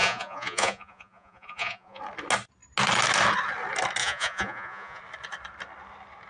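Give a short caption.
Plastic balls rolling and clattering around a plastic spiral funnel track and dropping through its centre hole: bursts of rapid clicking and rattling over a steady rolling rush, with quieter gaps between the bursts.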